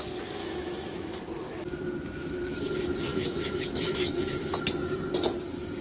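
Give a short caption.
Wok cooking over a gas burner: the burner's steady noise with food sizzling, and a steel ladle knocking sharply against the wok a few times.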